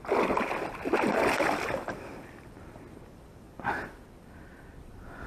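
Water splashing for about two seconds as a pike thrashes in a landing net at the surface, with one sharp slap in the middle. A single short splash follows about three and a half seconds in.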